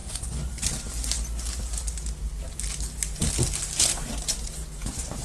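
Black fabric shoulder bag being handled and opened: soft rustling and crinkling with scattered light clicks as its flap and zip are worked.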